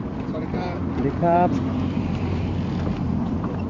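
A man's voice briefly says a greeting in Thai about a second in, over a steady low rumble of outdoor background noise.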